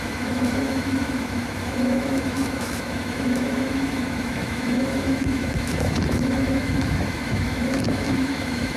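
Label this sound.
motor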